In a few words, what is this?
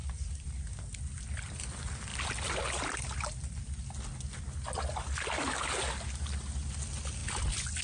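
footsteps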